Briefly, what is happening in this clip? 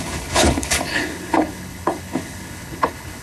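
Allen key turning a BMW's plastic sump plug: faint, irregular clicks as the plug's ratchet clicks over, about half a dozen, with soft handling noise.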